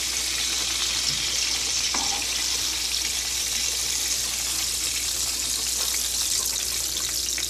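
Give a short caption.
Hot oil sizzling steadily in a nonstick frying pan.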